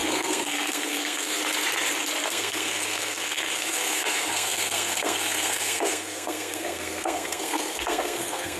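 Chopped onion and green chillies sizzling steadily in hot oil in a nonstick pan; the sizzle eases about two-thirds through. From about halfway, a wooden spatula stirs them, knocking and scraping against the pan in a string of sharp taps.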